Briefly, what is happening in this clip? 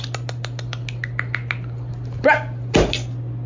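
Guinea pig gnawing on the bars of its cage: a quick run of small sharp clicks and rattles.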